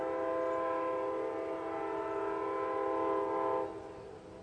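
Air horn of Amtrak GE P42DC locomotive 184 sounding one long, steady chord of several notes from the approaching train, stopping about four seconds in.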